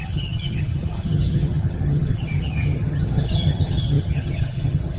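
Scattered faint bird chirps over a low, uneven rumble.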